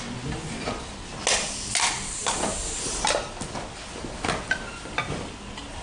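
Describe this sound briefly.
Sharp, scattered slaps and snaps of a martial artist performing the pencak silat open-hand form (Jurus Tunggal).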